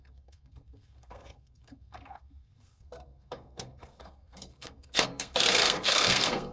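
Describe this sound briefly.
Hand tools working on a package unit's wiring.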